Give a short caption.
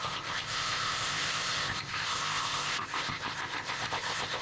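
Small electric motors of a model stone crusher and screening plant running, with a fast continuous rattle.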